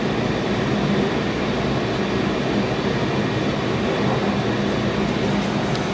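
Tokaido Shinkansen train running, heard from inside the passenger car: a steady, even running noise with a low hum.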